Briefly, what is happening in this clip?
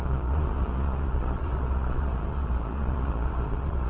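Steady low road and engine rumble inside a moving car's cabin.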